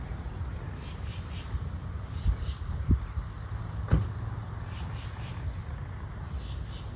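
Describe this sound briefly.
Outdoor ambience.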